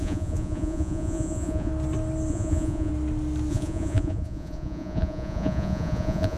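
Cat 306 mini excavator's diesel engine running steadily under load, with a steady whine over the rumble and a few sharp cracks and clacks as brush is grabbed in the grapple. The engine eases off briefly a little past halfway, then picks back up.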